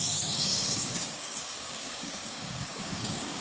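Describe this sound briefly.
Road traffic.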